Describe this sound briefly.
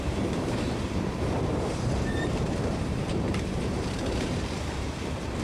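Covered hopper cars of a passing freight train rolling by: a steady rumble of steel wheels on rail, with a few faint clicks.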